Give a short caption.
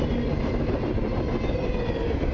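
Double-stack intermodal well cars of a freight train rolling past close by: a steady rumble of steel wheels on the rails, with short high-pitched wheel squeals recurring throughout.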